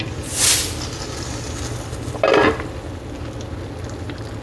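Slow cooker's glass lid being handled on the crock: light clinks near the start, a brief hiss about half a second in, and a sharp clunk about two and a half seconds in, the loudest sound, then a faint steady background.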